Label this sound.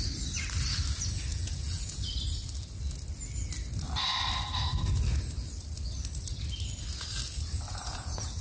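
woodland ambience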